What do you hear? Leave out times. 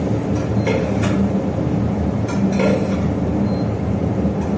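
A metal spoon clinking and scraping against a pot as frying food is stirred.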